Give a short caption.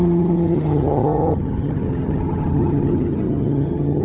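Kawasaki ZX-10R superbike's inline-four engine under way, with the revs rising and falling with throttle and gear changes.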